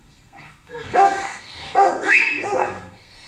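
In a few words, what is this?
dog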